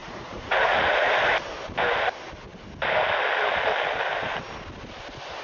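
Air-band scanner radio cutting in and out in three short clipped bursts of tinny, narrow-band transmission, over wind buffeting the microphone. From about four and a half seconds in, a low jet rumble grows steadily louder as the Boeing 787-8 approaches on final.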